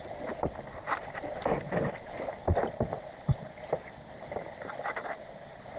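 Underwater sound picked up through a GoPro's waterproof housing inside a lobster trap: scattered, irregular muffled knocks and clicks over a faint hiss, played back at double speed.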